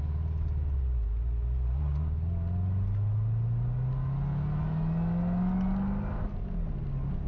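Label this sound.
car engine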